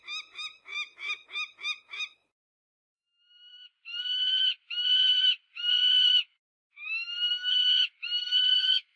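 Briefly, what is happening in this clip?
Peregrine (shaheen) falcon calling loudly: a fast run of harsh repeated notes, a short pause.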